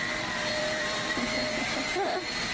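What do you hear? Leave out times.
Upright vacuum cleaner motor running steadily, a constant rushing hum with a high whine.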